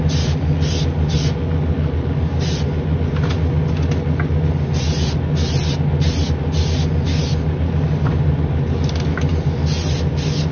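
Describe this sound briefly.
Aerosol can of Testors Extreme Lacquer spraying in many short hissing bursts, grouped in runs, as a coat of lacquer is dusted onto a model car body in light passes. Beneath it runs the steady low hum of the spray booth's exhaust fan.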